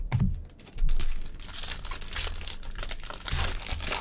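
A trading-card pack wrapper being torn open and crinkled by hand. The rustling swells twice, about two seconds in and again near the end.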